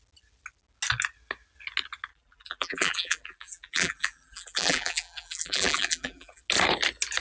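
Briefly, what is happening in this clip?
Yellow slime being peeled from a silicone mold and squeezed by hand: sticky, crackly squelches in short bursts.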